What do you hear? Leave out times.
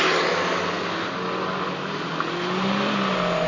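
Renault Mégane R.S.'s turbocharged four-cylinder engine running hard on a racetrack, its pitch climbing and dropping with throttle and gear changes. The sound changes abruptly a few times as separate passes are cut together.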